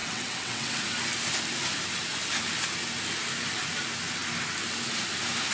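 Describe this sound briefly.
Onion, ham and pineapple sizzling steadily on a flat-top griddle.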